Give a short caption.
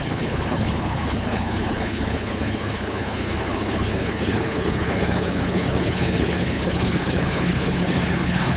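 Cummins KTA38 V12 turbocharged diesel engine of a 1000 kW generator set running steadily, with a deep, even hum.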